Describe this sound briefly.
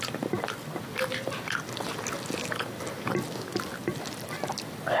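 Two people eating rice and egg curry with their fingers: close, wet chewing and lip-smacking, with many small mouth clicks and a few louder noisy stretches.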